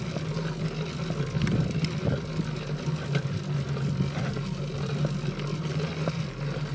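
Small two-stroke bicycle engine kit running steadily under way on a motorized bicycle, with scattered small clicks and rattles; it eases off and gets a little quieter near the end.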